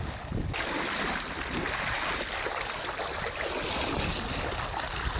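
Wind rumbling on the microphone, then about a second in a sudden switch to water rushing and splashing against a sailboat's hull at the waterline as the boat moves through the water.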